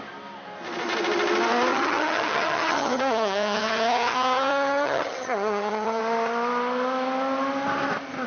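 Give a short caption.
Cars launching down a drag strip, their engines revving hard up through the gears: the pitch climbs and drops back at each gear change, over several runs cut together. There is some tyre squeal at the launches.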